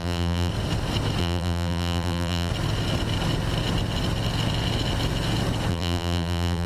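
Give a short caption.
Touring motorcycle's air-cooled engine accelerating.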